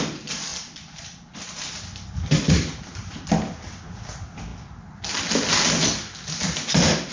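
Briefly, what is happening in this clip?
Plastic packaging bags crinkling and rustling as bagged light stands and umbrellas are handled and pulled from a cardboard box.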